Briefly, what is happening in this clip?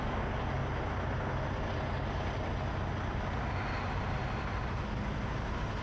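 Semi truck's diesel engine running steadily, a low, even drone with no breaks or changes.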